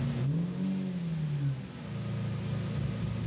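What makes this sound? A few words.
car engine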